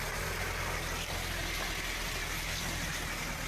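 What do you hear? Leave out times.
Engines of small off-road 4x4s, a Suzuki Jimny among them, driving past one after another.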